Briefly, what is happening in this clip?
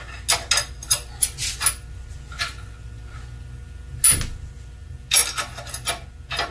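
Irregular metallic clicks and clinks of tools and steel parts being handled at a lathe's motor mount while it is loosened to free the drive belt.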